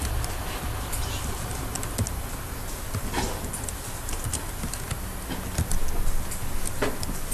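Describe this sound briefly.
Typing on a computer keyboard: irregular, scattered keystrokes while code is entered.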